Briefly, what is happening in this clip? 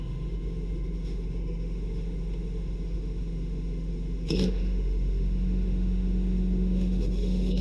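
WEN 3421 mini wood lathe running.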